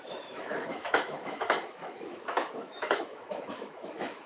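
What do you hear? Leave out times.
Indian Railways blue passenger coaches rolling past close by.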